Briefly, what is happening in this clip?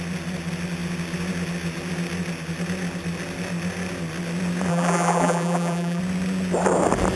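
Electric motors and propellers of a scratch-built tricopter, heard from on board, humming steadily in flight.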